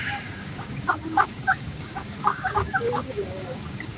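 Mallard ducks giving a run of faint, short quacks and chattering calls, after a brief rustle at the very start.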